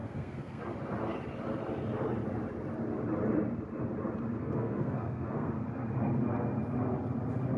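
Jet airliner's engines rumbling steadily as it climbs away overhead just after takeoff, the sound swelling and easing a little.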